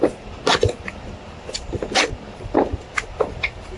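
Cardboard box being opened by hand: irregular rustling and scraping of packaging with a few sharp clicks and snaps, the loudest near the start and about two seconds in.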